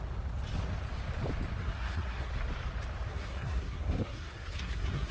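Wind buffeting the microphone: a steady low rumble, with a few faint scattered clicks on top.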